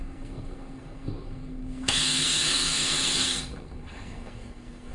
Dongshan Station, Yilan County - In the toilet
In the toilet, The sound of the train traveling through, Binaural recordings, Zoom H4n+ Soundman OKM II